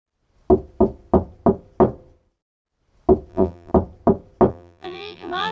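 Someone knocking on a door: five quick knocks, a pause of about a second, then five more, before a woman's voice calls out.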